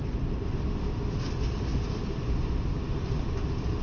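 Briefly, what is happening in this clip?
Passenger train running along the track: a steady, loud low rumble.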